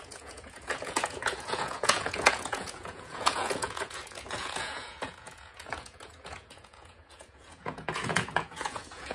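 Clear moulded plastic packaging being handled and pulled apart, giving irregular crinkling and clicking.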